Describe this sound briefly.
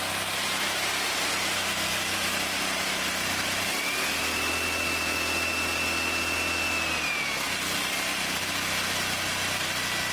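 Suffolk Super Colt small engine running steadily on the choke-off setting after starting, its speed rising and falling a few times as the throttle is adjusted.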